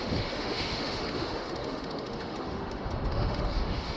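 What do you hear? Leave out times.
Steady wind rumble on the microphone over the wash of shallow surf.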